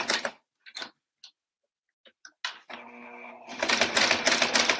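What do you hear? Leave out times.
Brother sewing machine with a walking foot stitching through the thick quilted layers of an oven mitt, in two runs of rapid, steady needle strokes.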